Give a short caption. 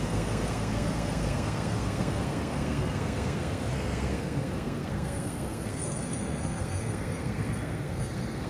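Steady city traffic noise: a continuous low rumble of road vehicles that never lets up.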